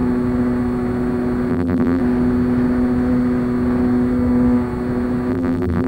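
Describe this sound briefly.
Mini Talon FPV plane's electric motor and propeller heard from the onboard camera: a steady droning hum in flight.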